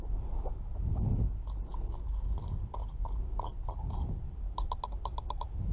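Metal spoon stirring noodles in a metal camping pot, with scraping and scattered clinks, then a quick run of about seven clinks about four and a half seconds in.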